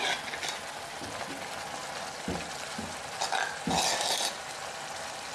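Sliced ivy gourd going into a cast-iron kadai of onion-tomato masala, sizzling steadily, with a few short scrapes and clatters of a steel spoon against the pan.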